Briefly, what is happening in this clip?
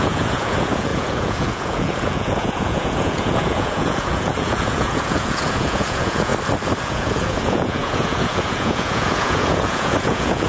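Wind rushing over the microphone with a boat's engine and water noise underneath.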